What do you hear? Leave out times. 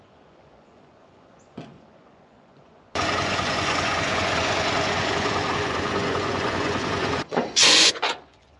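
Fluid being poured into the truck under the hood, from a quart bottle into a funnel and from a jug into a plastic reservoir.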